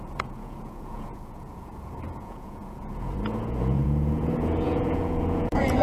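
Car engine and road rumble heard from inside the cabin. A low, steady rumble runs for the first half, then the engine note rises as the car accelerates, and it cuts off sharply just before the end.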